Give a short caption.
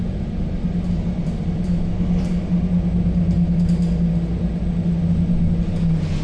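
Glass panoramic passenger lift travelling upward: a steady low rumble and motor hum as the car moves.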